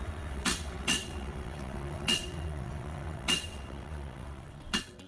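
Five sharp metal-on-hard knocks at uneven intervals of about a second, each a short ringing clink. They fit a mason's trowel being tapped against the mortar bucket, over a steady low background rumble.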